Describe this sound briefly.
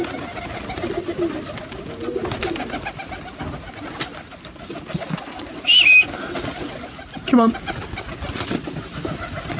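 Tippler pigeons cooing steadily, with a few short louder sounds breaking in.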